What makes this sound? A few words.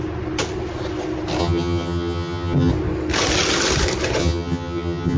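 tissue paper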